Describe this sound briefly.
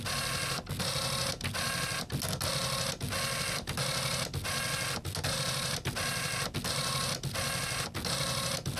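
Dot-matrix printer printing line after line on tractor-feed paper. The head buzzes across each line.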